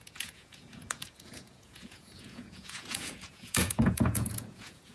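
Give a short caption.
Gloved hands handling an AN10 braided oil hose and its fittings.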